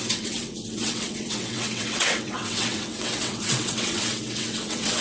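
Plastic wrapping crinkling and crackling as it is worked off a small camera by hand, in a run of short rustles with one sharper crackle about two seconds in.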